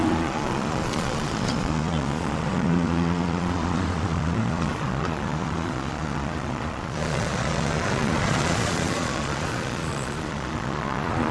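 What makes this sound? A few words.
car engine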